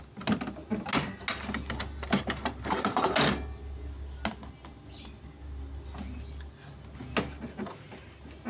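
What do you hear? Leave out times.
Irregular plastic clicks, snaps and rattles of ink cartridges being pressed, unclipped and pulled out of the carriage of a Canon Maxify MB2340 printer.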